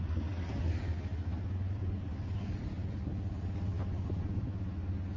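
Steady low engine drone and road noise of the motor vehicle carrying the camera, driving along a city street.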